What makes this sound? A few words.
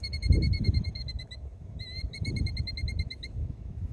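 killdeer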